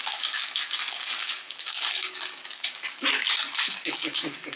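Crinkly plastic snack wrapper being torn and pulled open by hand, a rapid crackling. From about three seconds in, a short run of high, pitched yips sounds over it.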